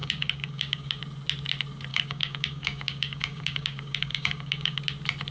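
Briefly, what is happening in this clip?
Continuous fast typing on a Geonworks W1-AT mechanical keyboard in its plateless build, with a 1.2 mm PCB, lubed Gateron Raw linear switches and GMK doubleshot ABS keycaps.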